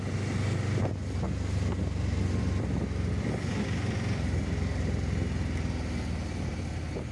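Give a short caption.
Engine and road noise of a moving vehicle, heard by a rider: a steady low engine drone under rushing noise.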